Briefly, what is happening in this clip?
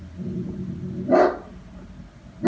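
German shepherd barking in short sharp barks.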